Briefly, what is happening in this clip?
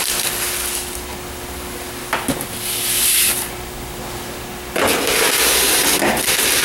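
Dry Epsom-salt bath salts poured from a scoop into a large glass jar: three hissing pours of granules, with sharp knocks and clinks of the scoop against the jar between them.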